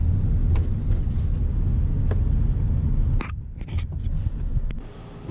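Nissan van's engine and road noise heard from inside the cabin while driving, a steady low rumble. About three seconds in it cuts off, and a few sharp clicks and a thump follow.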